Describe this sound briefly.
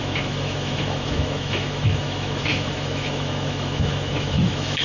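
A man's quiet mouth sounds while tasting a mouthful of beer.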